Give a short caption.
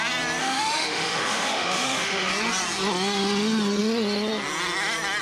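Several fifth-scale RC buggies' small two-stroke gas engines revving together. Their overlapping buzzing pitches rise and fall as the cars accelerate and ease off.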